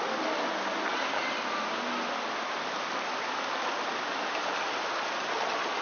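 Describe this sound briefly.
Ornamental fountain water spouting from sculpted jets and splashing steadily into its basin.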